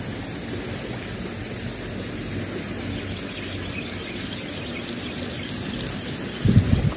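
Night-time riverside ambience: a steady low rumble of background noise with a faint steady high tone over it, and a brief low thump near the end.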